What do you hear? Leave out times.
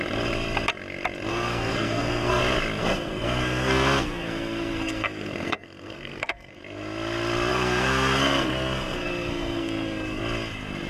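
Honda CRF230F trail bike's single-cylinder four-stroke engine being ridden off-road, revving up and easing off several times as the throttle opens and closes. Occasional sharp knocks and clatter come from the bike on the rough trail.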